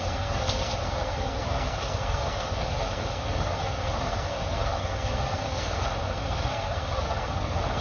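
Tractor engine running steadily, driving the sprayer pump while a spray gun throws a long jet of liquid.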